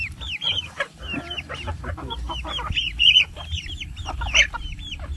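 A flock of young black chickens peeping and clucking, many short falling chirps overlapping one another.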